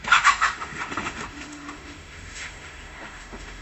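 A short burst of animal calls about half a second in, the loudest sound, followed by fainter scattered calls.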